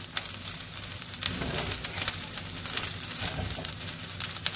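Stir-fried rice noodles sizzling in a stainless steel pan with scattered crackles while chopsticks toss them.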